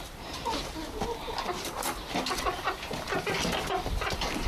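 A flock of domestic chickens clucking: a scatter of short clucks and calls.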